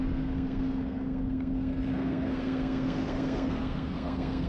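Wind buffeting the microphone and choppy water splashing and washing around a paddled kayak, with a steady low hum underneath.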